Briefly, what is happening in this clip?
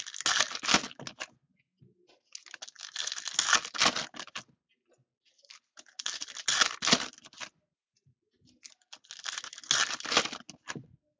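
Football trading-card packs being torn open and the cards handled by hand.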